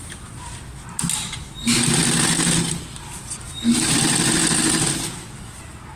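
Electric sewing machine stitching fabric in two short runs of about a second each, the first about one and a half seconds in and the second about three and a half seconds in. A sharp click comes just before the first run.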